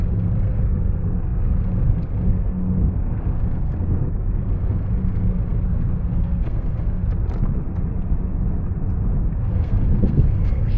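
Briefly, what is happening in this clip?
Wind rumbling over an Insta360 X4 camera's microphone during a ride, a steady low rushing noise with no clear engine note.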